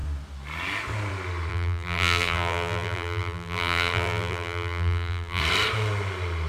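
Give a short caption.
Mercedes-Benz A250's turbocharged 2.0-litre four-cylinder, breathing through a full stainless-steel exhaust with custom downpipe and valved muffler, revved repeatedly while stationary.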